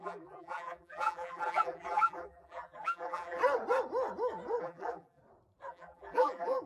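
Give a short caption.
Several dogs barking in quick succession.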